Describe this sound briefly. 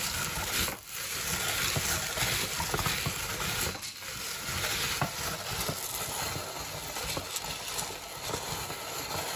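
Hand-cranked metal meat grinder crushing crunchy chocolate cereal into powder.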